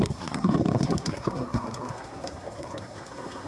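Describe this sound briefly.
Seawater gurgling and sloshing around a camera held at and just under the surface, with frequent irregular splashes and knocks.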